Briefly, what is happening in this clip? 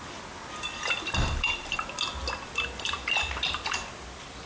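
Kitchen food-preparation sounds: a short wet squelch.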